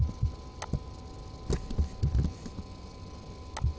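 Irregular clicks of a computer keyboard and mouse, about eight in all, some with a soft low thump, over a faint steady electrical hum.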